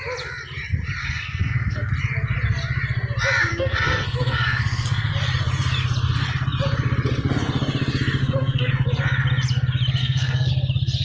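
Crows cawing repeatedly, with other bird calls, in the open countryside. Under them, from about one and a half seconds in, runs a steady low rumble with a fast, even pulse of about five beats a second, which is the loudest sound.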